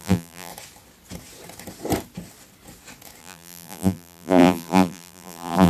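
Paper towel rustling and rubbing as an oily piston and connecting rod are wiped and handled on a workbench: a few short rustles and scrapes, louder in the second half.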